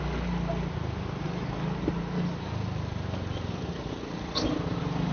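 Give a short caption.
Motorcycle engine running at low speed, heard from the rider's own bike, its note swelling and easing off with the throttle.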